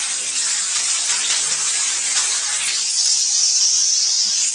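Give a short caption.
Heavy rain falling steadily, an even dense hiss of rainfall.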